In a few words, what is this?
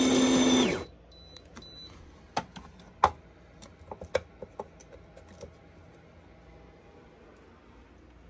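coffee grinder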